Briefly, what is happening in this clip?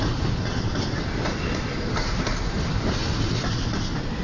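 Freight train's container well cars rolling past: a steady rumble of the wheels and trucks, with irregular clicks and clanks of the wheels on the rails.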